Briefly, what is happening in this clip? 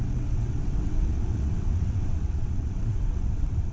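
Tram heard from the driver's cab.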